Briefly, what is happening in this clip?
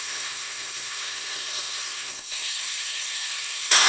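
CNC plasma cutter torch hissing steadily as it cuts steel plate.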